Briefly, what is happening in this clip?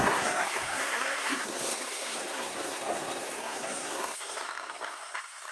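Snowboard sliding over packed snow.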